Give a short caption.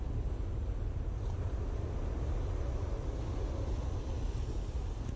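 Ocean surf breaking and washing up the sand, with wind buffeting the microphone in a heavy low rumble.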